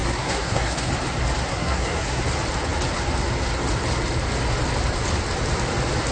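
Heavy rain falling onto pavement: a steady, even hiss, with a low rumble underneath.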